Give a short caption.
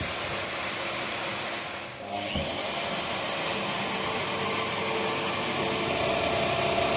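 Festool Domino joiner running steadily with a dust extractor pulling through its hose, a continuous whir as it cuts mortises for the door joints.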